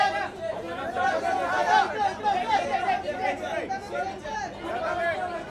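Several photographers talking and calling out over one another, a busy chatter of overlapping voices.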